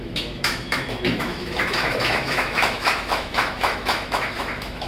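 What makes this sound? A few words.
applause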